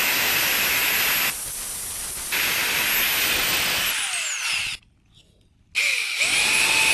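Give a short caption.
Handheld electric drill running in spells while a wooden spoon blank is pressed against its spinning bit, grinding and rubbing the wood; the motor's whine winds down each time it is let off.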